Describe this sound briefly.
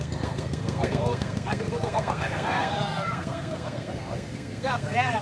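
Voices of a group of people chatting outdoors, over a steady low hum.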